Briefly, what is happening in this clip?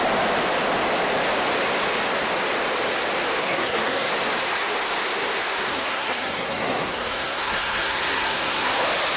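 Sea surf washing against a rocky shoreline: a loud, steady rush of water noise with no separate breakers standing out, a little softer in the later part.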